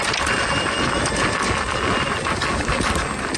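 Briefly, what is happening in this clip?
Riding an electric unicycle along a sandy dirt track: steady wind on the microphone and tyre rumble, with scattered clicks and knocks from stones and bumps.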